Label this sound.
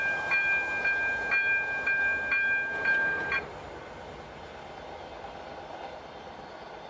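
crossing bell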